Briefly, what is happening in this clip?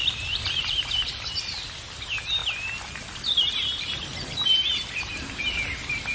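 A songbird singing: quick chirping trills and twittering phrases, repeated with short pauses.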